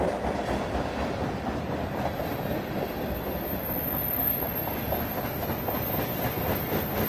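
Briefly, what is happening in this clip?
Freight train cars rolling past at close range, their steel wheels rumbling and clicking over the rails.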